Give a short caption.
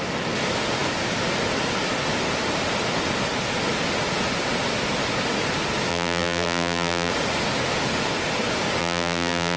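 Wide cascading waterfall rushing over rock.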